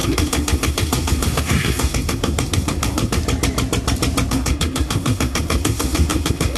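An engine running steadily, with an even, rapid pulsing beat.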